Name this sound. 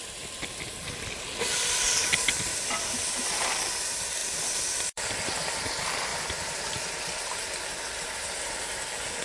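sizzling food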